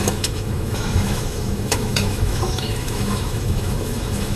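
Metal spoon clinking against a glass bowl while mixing chicken salad, a few sharp clinks, two of them close together about two seconds in.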